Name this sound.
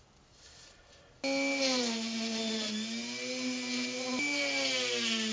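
rotary tool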